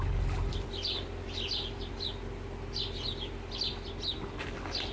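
Small songbirds chirping: clusters of short, high chirps repeating every half second to a second. A low rumble runs through the first second and then drops away.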